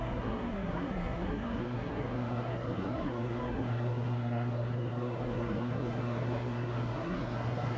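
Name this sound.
vehicle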